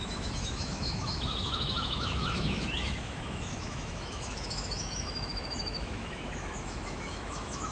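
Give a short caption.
Rainforest ambience.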